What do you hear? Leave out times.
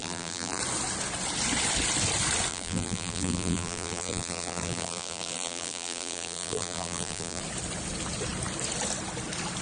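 Small Black Sea waves lapping and washing against shoreline rocks, with wind rumbling on the microphone. It swells louder several times.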